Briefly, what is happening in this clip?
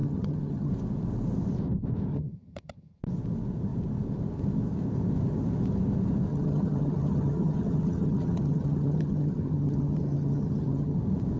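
Steady low rumble of an Airbus A330-300's jet engines and airframe heard inside the passenger cabin as the airliner rolls out for takeoff.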